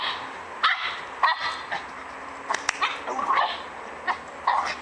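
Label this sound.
dog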